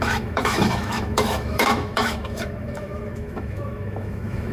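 A metal spoon clinking and scraping against a bowl as thick masala marinade is spread over chicken pieces. A series of sharp clinks comes in the first two seconds or so, then it goes quieter.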